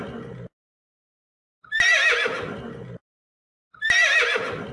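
Horse whinnying: the tail of one neigh at the start, then two more beginning about two seconds and four seconds in. Each is a wavering high call that fades over about a second, with dead silence between the calls.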